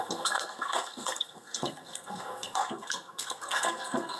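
A baby slapping his hands on bath water: a run of irregular splashes, with one sharp, loud splash a little under three seconds in.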